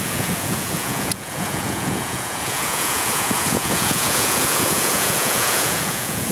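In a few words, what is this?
wind noise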